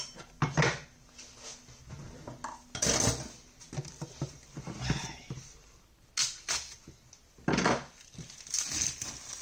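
Steel meat cleaver knocking and clattering against a wooden cutting board: a series of sharp, irregular knocks.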